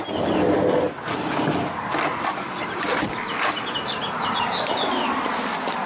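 Outdoor ambience with birds chirping, a door being handled by its knob and pulled shut with clicks and knocks, and footsteps on a paved path.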